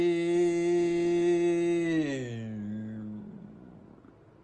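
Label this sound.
human voice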